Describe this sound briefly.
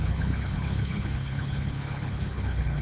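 1916 Ford Model T's four-cylinder side-valve engine running as the car moves off past the camera, getting slightly quieter.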